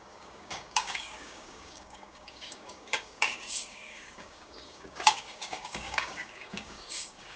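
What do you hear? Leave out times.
Metal spoon clinking and scraping against the inside of an open tin can as pineapple chunks are scooped out, a series of irregular sharp clinks.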